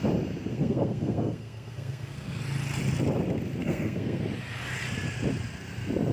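Motorcycles and motor scooters passing close by one after another, their small engines running with a low hum that swells as each goes by.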